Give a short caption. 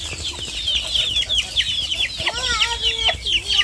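Domestic chickens clucking.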